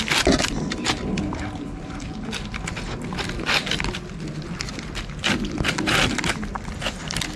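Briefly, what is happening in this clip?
Cats eating wet meat food out of thin clear plastic trays: irregular chewing and smacking clicks, with the plastic trays crinkling and scraping against the tiles.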